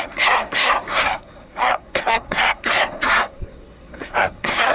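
Feeder groundbait mixed with maize and pellets being stirred and scraped, a run of short rustling scrapes about three a second, with a brief pause about three and a half seconds in.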